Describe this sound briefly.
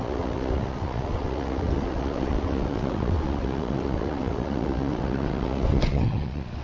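Steady rush of churning tailwater released through a dam's running generators, with wind buffeting the microphone.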